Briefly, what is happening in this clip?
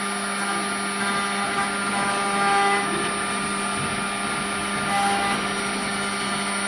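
4-axis CNC wood router running, its spindle whining steadily while an end mill cuts into a square wooden blank, with a few short louder swells as the bit bites.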